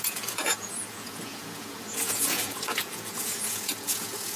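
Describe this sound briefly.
Casting sand sifted through a plastic colander into a wooden mold box.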